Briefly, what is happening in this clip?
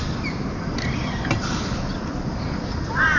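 Steady low rumble of wind on the microphone over open water.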